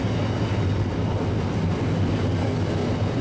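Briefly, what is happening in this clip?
Container freight wagons rolling steadily past at close range: a continuous rumble of steel wheels on the rails, with faint high-pitched wheel squeal coming and going.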